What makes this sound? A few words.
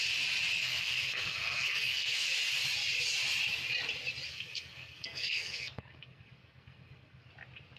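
frying oil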